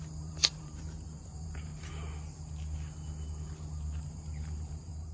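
Insects chirring steadily in garden trees, several high unbroken tones held throughout, over a low steady hum. A single sharp click about half a second in.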